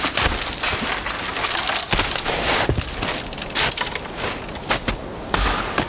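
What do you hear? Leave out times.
Dry dead wood being broken off a fallen tree by hand, cracking and snapping.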